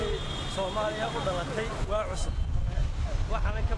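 A man talking in a street interview over a steady low rumble of road traffic, which grows louder about halfway through.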